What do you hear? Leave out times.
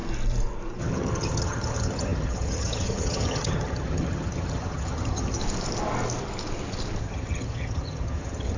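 Water sprinkling from the rose of a plastic watering can onto soil and leafy plants, a soft hiss that swells a couple of times.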